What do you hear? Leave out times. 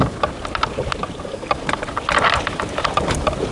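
Oar Board rower seat being pushed onto its base and handled: scattered small clicks and knocks of the parts.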